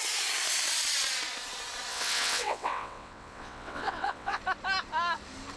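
Estes solid-fuel model rocket motor burning with a loud, steady hiss as the Zagi flying wing it powers is launched, the burn ending about two and a half seconds in. Voices and laughter follow near the end.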